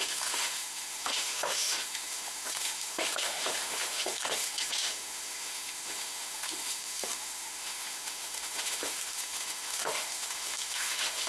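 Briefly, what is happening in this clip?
Wooden spoon stirring a thick mixture of browned sausage and melting cheese in a stainless steel pot, in irregular scraping, squelching strokes.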